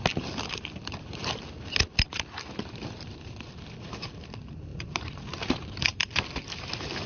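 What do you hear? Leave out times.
Dry leaves and twigs rustling and crackling as the brush is disturbed, with several sharp snaps scattered through.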